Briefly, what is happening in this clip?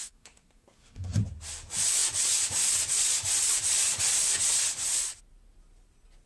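A steel plate is rubbed back and forth by hand on a strip of abrasive cloth to flatten it, making a steady rasping scrub in quick even strokes. It comes in three runs with two short pauses, and a thump as the plate is set down just before the first run and again in the first pause.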